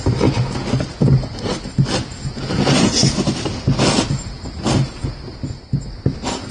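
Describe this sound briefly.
Irregular light clicks, taps and scrapes of a small screwdriver and the metal parts of a Hydra-Matic front clutch unit being worked together on a metal bench, as the piston seal is guided into its bore.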